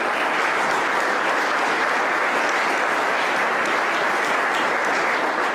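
Audience applauding: a steady round of clapping that tapers off near the end.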